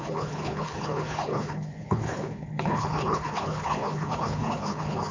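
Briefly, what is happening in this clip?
A spatula stirring a thick sauce in a non-stick pan, scraping and rubbing across the pan in repeated strokes, over a low steady hum.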